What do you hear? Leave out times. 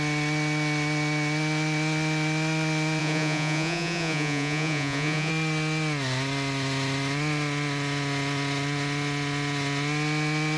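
Brand-new Stihl MS 881 Magnum, a 121.6 cc two-stroke chainsaw, cutting through a red oak log at full throttle with a .404 chain.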